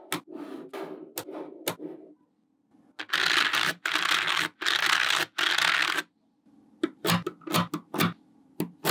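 Small magnetic balls clicking and rattling against each other as strips are handled and snapped into place. About a third of the way in comes a scraping run in three stretches of about a second each, a white plastic card rubbed along the rows of balls, followed by several sharp clicks as balls snap onto the wall.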